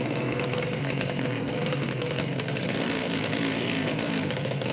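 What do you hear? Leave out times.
Yamaha Jupiter Z underbone drag bike, its single-cylinder four-stroke engine bored up to 200cc, running loud through an aftermarket racing exhaust.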